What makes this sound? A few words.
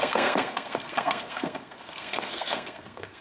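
plastic liner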